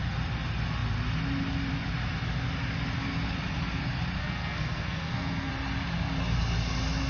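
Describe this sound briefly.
Kobelco SK140 excavator's diesel engine running steadily under working load as it digs and swings, with a humming note that comes and goes.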